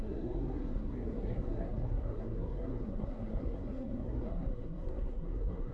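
Volvo B10BLE bus under way, heard from inside the cabin: a steady low engine rumble mixed with road noise.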